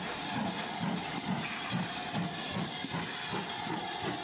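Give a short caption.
Steam locomotive exhaust beats as a train pulls away.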